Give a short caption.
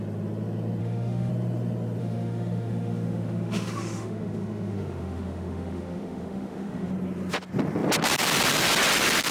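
Helicopter overhead.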